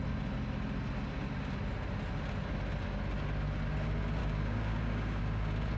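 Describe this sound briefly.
Loaded grain truck's diesel engine running at a steady speed as it rolls down a rough dirt road, heard from the cab, with constant rattling and road noise.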